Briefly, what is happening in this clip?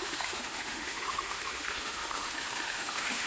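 Fountain spouts splashing down into a hot tub's churning water.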